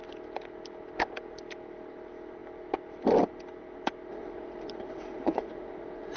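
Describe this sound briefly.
Scattered clicks, clinks and knocks of hand tools and metal parts being handled over a faint steady hum, with a louder clatter late on.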